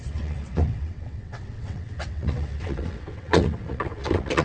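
Scattered light clicks and knocks of hands working the loose plastic trim at the top of a cargo van's rear door opening, bunching up about three and a half seconds in and again near the end, over a steady low hum.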